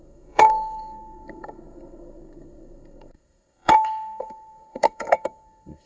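Two air rifle shots about three seconds apart, each a sharp crack followed by a metallic ring that fades over about a second. A few quick clicks follow near the end.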